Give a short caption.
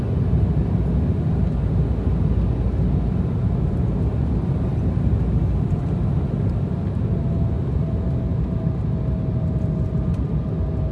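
Cabin noise of an Embraer 190 landing.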